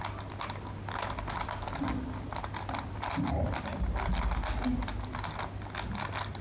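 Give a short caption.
3x3 puzzle cube being turned quickly during a speedsolve: a rapid, irregular run of plastic clicks as the layers snap round.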